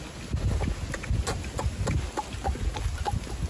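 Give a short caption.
Eating sounds: irregular small clicks and smacks of chewing and of fingers picking at food.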